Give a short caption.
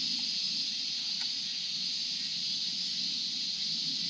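A steady, unbroken high-pitched buzz of insects in the trees, with a faint low hum underneath.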